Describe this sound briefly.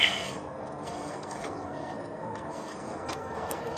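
Cordless driver running in short bursts against a stucco wall, fastening cable clips for a coax line, over steady rubbing and scraping as the cable and wall are handled.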